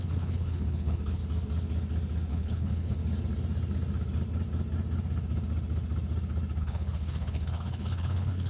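Car engine running at low speed, a steady deep drone with a fast, even pulsing beat, heard from inside the moving car.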